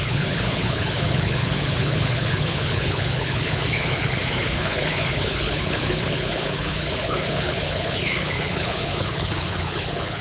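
Steady low outdoor rumble with a haze of background noise, broken by a few short, high, falling chirps about three and a half seconds in and again near the end.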